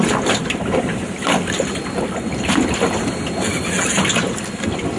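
Wind buffeting the microphone over river water lapping against a small boat, with a few short knocks or splashes.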